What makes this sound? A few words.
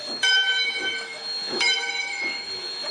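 locomotive bell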